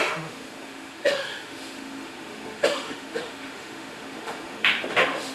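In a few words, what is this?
pool balls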